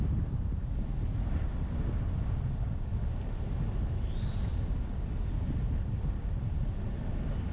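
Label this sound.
car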